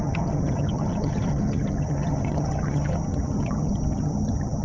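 Kayak moving through calm water: a steady swish of water along the hull, with some wind noise on the microphone and a few small knocks.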